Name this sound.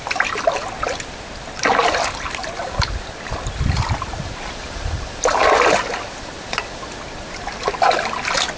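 water splashing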